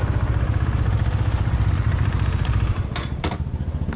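KTM Duke motorcycle engine running at low speed with an even throb, easing off about three seconds in, when two sharp clicks come.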